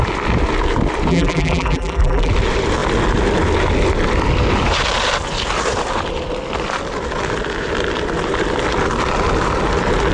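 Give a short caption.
Onewheel electric board rolling over a gravel trail: a steady low rumble of the tyre on gravel and wind on the microphone, with a steady hum from the hub motor.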